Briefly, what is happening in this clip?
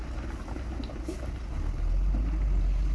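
Heavy diesel trucks and earthmoving machinery running with a low, steady rumble. The sound dips briefly.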